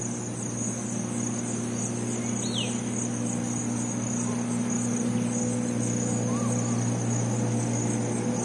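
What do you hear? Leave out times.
Steady high-pitched insect chirring, finely pulsing without a break, over a low steady hum.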